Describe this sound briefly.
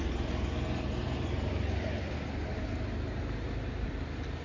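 Scania R tractor unit's diesel engine starting.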